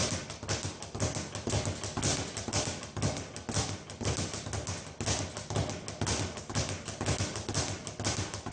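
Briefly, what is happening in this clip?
Speed bag being punched with wrapped hands, the bag rebounding off its platform in a rapid, even rattle of impacts.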